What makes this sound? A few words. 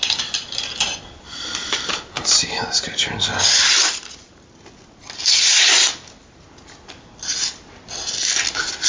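knife sharpening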